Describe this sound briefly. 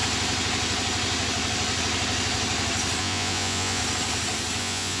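Band sawmill running steadily under power while a board is resawn into thin planks, the machine's drive and blade making a loud, continuous mechanical din.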